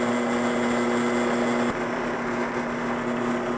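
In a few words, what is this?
drill press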